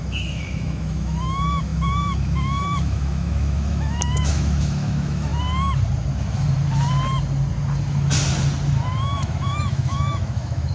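A baby long-tailed macaque giving a dozen or so short, high coo calls that rise and fall, some in quick runs of three. A low steady hum runs underneath.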